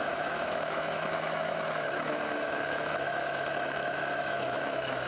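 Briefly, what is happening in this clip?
Motorbike engine running while riding, under a steady rush of wind noise.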